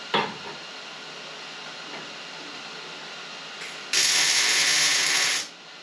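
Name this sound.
MIG welder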